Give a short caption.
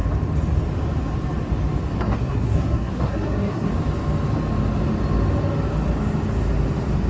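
Steady diesel engine rumble of a Hitachi ZAXIS 210K hydraulic excavator.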